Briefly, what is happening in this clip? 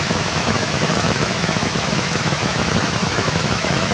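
Steady rain falling on forest foliage: an even, continuous hiss that does not let up.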